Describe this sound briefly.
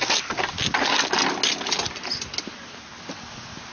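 Plastic ride-on toy car clattering and rattling in quick irregular clicks as it is pushed from grass onto a concrete path, its plastic wheels rolling.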